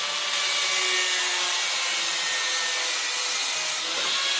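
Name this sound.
power tool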